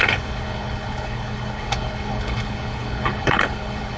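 Small metal clicks and clinks of a screwdriver working the little screws on a Shimano Tyrnos 10 lever drag reel's trim ring: a short cluster just after the start, a single faint tick about two seconds in, and a louder clatter about three and a half seconds in.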